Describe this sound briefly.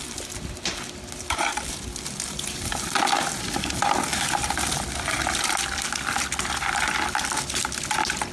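A cast net's catch of peanut bunker (young menhaden) flapping and spilling into a plastic bucket: a busy run of small wet slaps and clicks.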